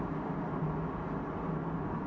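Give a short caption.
Steady vehicle noise of cars driving on a road, an even rushing sound with no revving or sudden events.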